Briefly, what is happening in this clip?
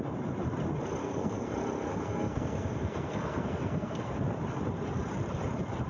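Motorcycle under way: steady engine noise mixed with wind rushing over the microphone.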